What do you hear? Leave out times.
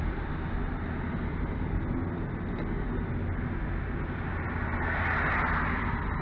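Steady rumble of engine and road noise heard inside the cabin of a Hyundai i30 estate car.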